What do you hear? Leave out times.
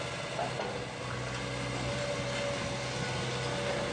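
A JCB tracked excavator's diesel engine running steadily while its demolition grab works.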